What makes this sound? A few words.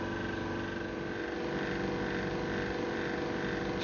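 machine hum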